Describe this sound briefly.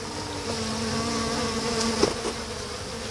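Honeybees buzzing faintly as they forage on the blossom: a steady low hum that swells now and then as a bee passes nearer.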